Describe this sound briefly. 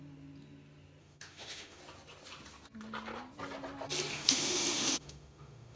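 Bathroom basin tap running in three short spells as hands are washed under it, the water splashing into the sink.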